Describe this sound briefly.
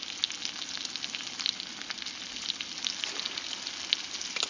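Vegetables and bacon sizzling in oil in a small cast-iron skillet on a gas camping stove.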